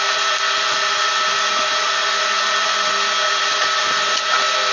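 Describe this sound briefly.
Workshop sounds: clatter and knocks of wooden boards being handled on a bench.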